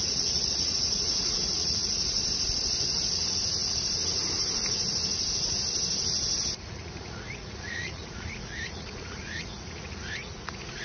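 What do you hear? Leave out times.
A chorus of insects buzzing steadily at a high pitch.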